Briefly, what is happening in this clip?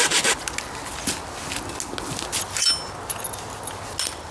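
A hand saw cutting through wood in two spells of back-and-forth strokes.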